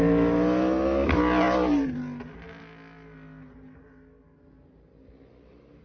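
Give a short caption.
Motor vehicles passing through a bend on a mountain road, their engines accelerating with rising pitch. Two quieter passes come early.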